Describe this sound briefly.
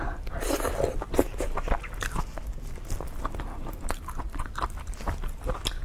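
Close-miked eating sounds: biting and chewing braised meat on the bone, crunching through cartilage, with many small wet mouth clicks.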